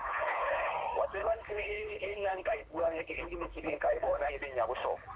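Speech heard over a telephone line: a thin, narrow-sounding voice, after about a second of line hiss at the start.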